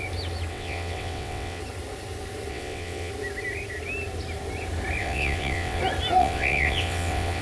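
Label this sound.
birds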